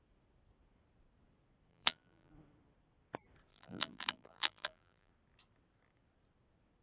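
A single shot from a suppressed .22 LR bolt-action rifle (Ruger Precision Rimfire) firing subsonic CCI Standard Velocity ammunition: a short, sharp pop with no supersonic crack, about two seconds in. About a second later a quick run of metallic clicks and clacks as the bolt is worked to chamber the next round.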